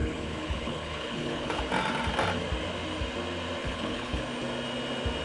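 Philips electric hand mixer running, its beaters whisking pancake batter in a glass jug. The motor whine rises as it spins up at the start, runs steadily, and stops right at the end.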